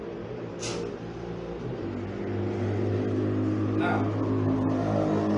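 A steady low engine hum that swells louder about two seconds in, with a few brief sharp noises over it.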